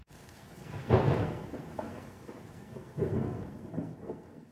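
Steady rain with two rolls of thunder, the first about a second in and the second a little after three seconds, each swelling and dying away.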